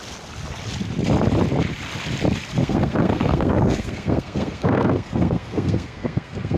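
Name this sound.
wind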